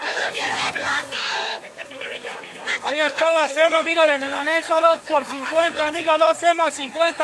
Av. 13 Ote., El Carmen, Puebla, Pue., Mexique - Puebla Arena
Puebla - Mexique
Puebla Arena
Fin du match - Ambiance à l'extérieur de la salle, vente de masques et sandwich divers...
ZOOM H6